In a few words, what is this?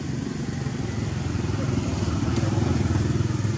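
vehicle engine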